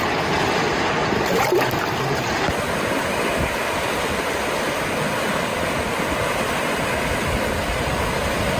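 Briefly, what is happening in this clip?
River water rushing steadily through rapids and over a granite shoreline.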